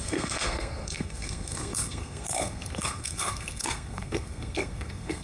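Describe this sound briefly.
Crisp apple chips being bitten and chewed close to a microphone: a run of irregular, quiet crunches.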